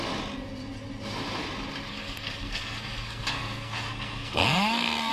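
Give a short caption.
Echo CS-2511TES 25 cc two-stroke top-handle chainsaw.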